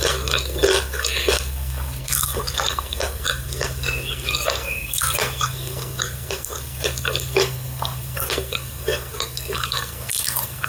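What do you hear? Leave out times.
Close-miked eating sounds: crunching a corn tortilla chip dipped in cheese sauce.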